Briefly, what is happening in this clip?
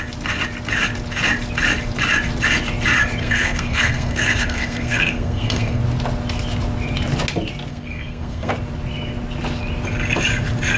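Battery terminal brush twisted back and forth inside a battery cable clamp to clean it.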